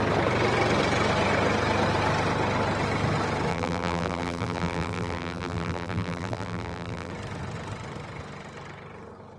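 Steady engine running sound with a low hum, fading out gradually over the last few seconds.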